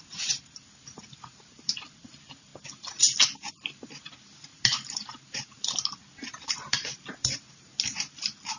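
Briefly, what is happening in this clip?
A person eating instant noodles with vegetables close to the microphone: irregular chewing, biting and mouth clicks, over a faint steady low hum.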